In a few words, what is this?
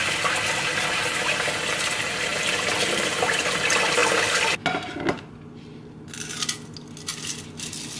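water tap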